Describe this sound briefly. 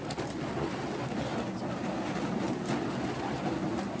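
Flaming fire poi spun on chains, a steady rushing whoosh of burning wicks swinging through the air, with faint scattered clicks.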